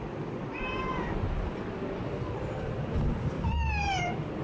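A cat meowing twice: a short meow about half a second in, then a longer, louder meow near the middle that falls in pitch.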